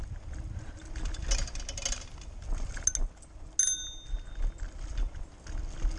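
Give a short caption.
Wind buffeting the microphone and a steady rumble from a Lime hire bike riding along a paved path, with short rattles over bumps and a faint steady hum.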